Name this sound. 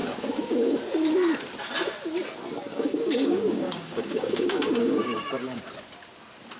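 pigeon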